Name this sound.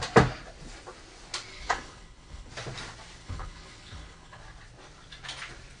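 rummaging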